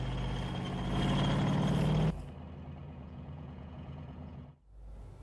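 Engine of a tracked self-propelled howitzer running steadily as the vehicle moves, a low even drone. About two seconds in it cuts abruptly to a quieter engine sound, which drops out for a moment near the end.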